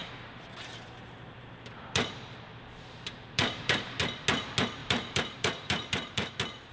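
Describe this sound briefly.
Mallet blows on the edge of a sheet-aluminium aircraft skin panel held against a metal block, shaping the panel.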